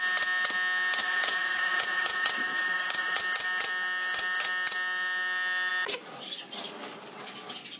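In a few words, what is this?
nail gun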